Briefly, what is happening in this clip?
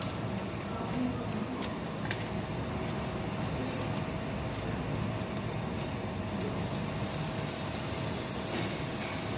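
Meat sizzling on a tabletop grill pan: a steady hiss with a faint steady hum under it and a few light clicks.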